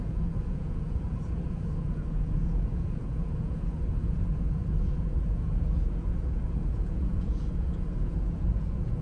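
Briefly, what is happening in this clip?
Cabin noise of an Airbus A319 taxiing.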